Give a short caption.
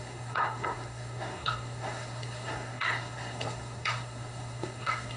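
A wooden fork and spoon clinking and scraping against a plate while pasta is twirled.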